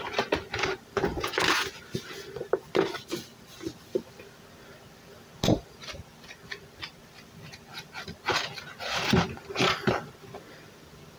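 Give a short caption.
Paperback book being handled and its pages flipped: scattered paper rustles and small clicks.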